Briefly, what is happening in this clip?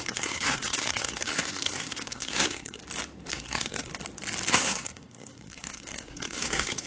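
Clear plastic wrapping crinkling and tearing as it is pulled off a roll of sticker tape. A couple of sharp snaps come first.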